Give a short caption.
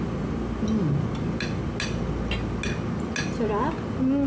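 Metal spoons and forks clinking against plates and bowls during a meal.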